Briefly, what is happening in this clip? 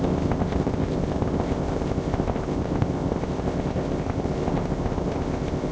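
Steady wind rush on the microphone over the low rumble of a car driving along the road.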